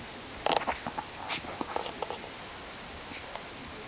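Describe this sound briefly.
Saluki puppies giving a few brief, high whimpering squeaks amid soft shuffling and rustling in their bedding.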